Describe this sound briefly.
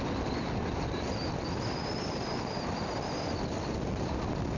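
Steady road and wind noise from a car driving slowly, with a thin high whine that wavers up and down in pitch for most of the time.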